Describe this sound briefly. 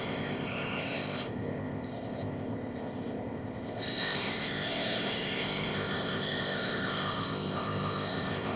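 Electric mower-blade sharpener running, its grinding wheel grinding the steel edge of a lawnmower blade to take metal off and bring the blade into balance.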